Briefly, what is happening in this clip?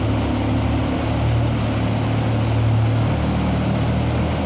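Jet boat engines running hard as the boats climb through a rapid's wave train, over the steady rush of whitewater.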